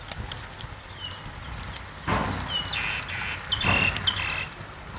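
A few short bird chirps over faint outdoor background, with two brief bursts of rushing, hissing noise about two and four seconds in.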